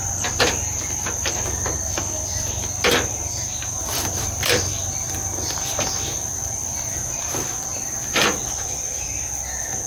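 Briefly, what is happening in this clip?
Scattered clicks and light knocks as rubber beading is pressed by hand into the metal edge of a three-wheeler's rear window opening. Under them runs a steady high-pitched insect drone.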